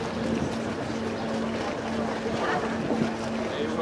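Steady low hum of a ferry's machinery, heard on its open deck, with wind on the microphone.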